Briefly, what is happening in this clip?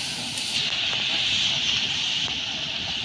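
Tall grass rustling as people push through it on foot.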